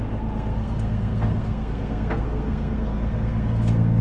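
Kenworth W900 semi truck's diesel engine running under load as the truck pulls a loaded trailer slowly through a turn; its steady hum gets louder near the end. A few light clicks are scattered through it.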